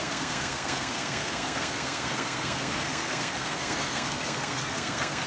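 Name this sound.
hailstorm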